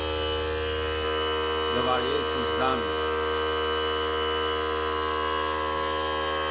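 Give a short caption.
Small electric airbrush compressor running with a steady, even hum.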